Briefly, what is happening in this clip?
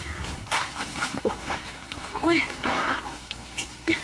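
A person's voice in scattered short syllables over faint outdoor background sound.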